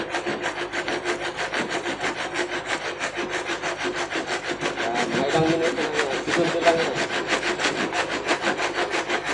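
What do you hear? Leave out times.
Large coarse-toothed handsaw cutting through wooden picture-frame molding in quick, even back-and-forth strokes.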